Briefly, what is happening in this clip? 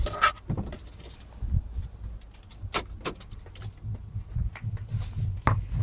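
Keys jangling and clicking, with knocks and rustles from handling, inside a van's cab.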